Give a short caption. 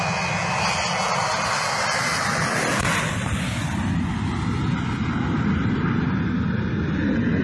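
Boeing 727 cargo jet's engines at high power as it passes low overhead.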